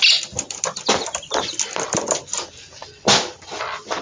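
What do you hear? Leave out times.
Caged zebra doves and a hoopoe flapping and fluttering their wings inside a wire-mesh cage, in several short bursts with quiet gaps between.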